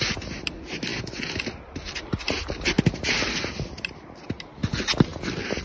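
Footsteps crunching and scuffing across old snow and loose, flat scree rock, in irregular steps, louder near the end.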